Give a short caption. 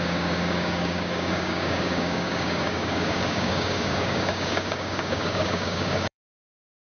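Diesel engine of heavy earthmoving equipment running steadily.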